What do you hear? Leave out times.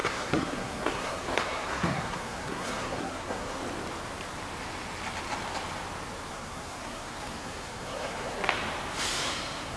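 A man's sharp, forceful exhalations under exertion during band-resisted barbell rollouts.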